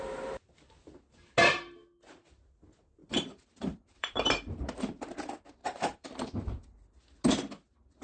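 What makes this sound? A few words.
metal parts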